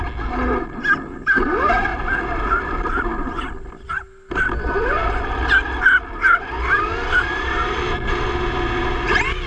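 Traxxas E-Revo electric RC monster truck driving on asphalt, heard from a camera on its chassis: the motor whine rises and falls with the throttle over a loud rumble of tyres and chassis vibration. A small dog barks near the start.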